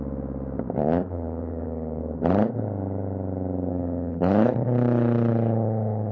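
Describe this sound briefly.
MazdaSpeed 6's turbocharged 2.3-litre four-cylinder, heard through its catless downpipe and resonator-only single-exit exhaust, running at a steady drone while cruising.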